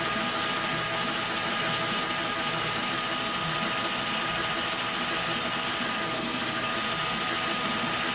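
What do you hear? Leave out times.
Metal lathe running under a cut, its gear train giving a steady whine of several tones over the hiss of the tool turning down the outside of a metal tube.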